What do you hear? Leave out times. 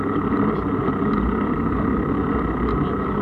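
Mountain bike riding along a path: a steady rumble of tyres and wind, with scattered sharp clicks and knocks from bumps.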